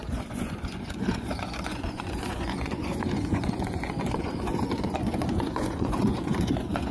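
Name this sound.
footsteps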